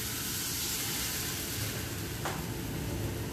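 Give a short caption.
Steady hissing background noise.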